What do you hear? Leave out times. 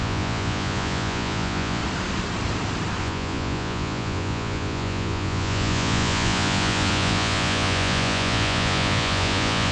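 Steady rushing of the Río Dobra, a fast mountain river.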